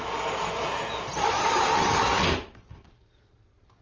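Cordless drill driving an electrical-box hole saw through a drywall ceiling. It gets louder about one and a half seconds in and then stops abruptly, followed by a few faint clicks.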